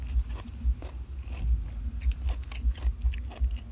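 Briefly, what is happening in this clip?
A person chewing a mouthful of spicy golden apple snail salad with vegetables, close to the microphone: continuous crunching with many sharp, crisp cracks over low, pulsing jaw thuds.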